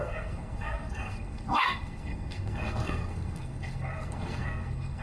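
Puppies whining and yipping in short, high cries several times, with one sharp, much louder yap about two seconds in.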